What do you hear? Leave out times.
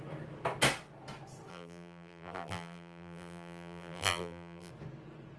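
Metal rotisserie spit and forks clinking and clanking against a metal baking tray as a chicken is skewered. There are a few sharp clanks.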